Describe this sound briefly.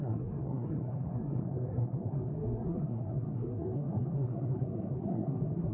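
Steady cabin noise of an Airbus A330-300 airliner in cruise: a low, even drone of engines and airflow around the fuselage.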